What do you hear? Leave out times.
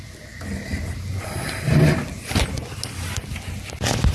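Socket wrench on a long extension clinking and knocking against metal parts in an engine bay.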